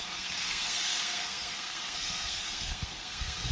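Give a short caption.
Steam locomotive's cylinder drain cocks hissing loudly and steadily as the engine moves off.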